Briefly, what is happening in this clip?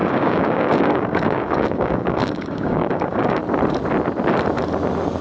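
Riding a bicycle through city traffic, heard from a bike-mounted camera: steady wind and road noise with frequent sharp clicks and rattles as the bike goes over bumps in the pavement, and motor traffic around it.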